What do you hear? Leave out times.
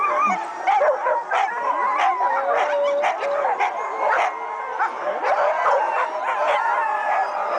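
A chorus of many harnessed husky sled dogs barking, yipping, howling and whining all at once, without a break, the din of teams hitched to their sleds and waiting to run.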